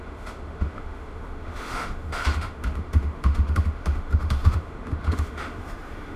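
Typing on a computer keyboard: a quick, uneven run of keystrokes, starting about two seconds in, after a few scattered clicks.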